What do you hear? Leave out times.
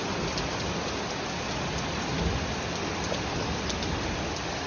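Heavy rain falling steadily in a thunderstorm, with low thunder rumbling up a few times.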